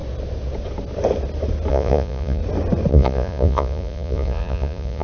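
A boat's steady low motor hum, with a few knocks and thuds on the deck as a man moves to the bow; the loudest knock comes a little past the middle.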